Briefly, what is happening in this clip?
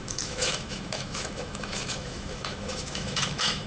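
Origami paper being folded by hand on a table: irregular crisp rustles and sharp crackles as flaps are turned and creases pressed down, with short pauses in between.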